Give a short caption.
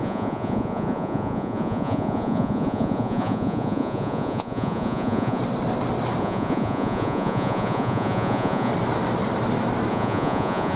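O gauge three-rail toy trains running on a layout: a steady rumble of small electric motors and wheels on track, with scattered light clicks.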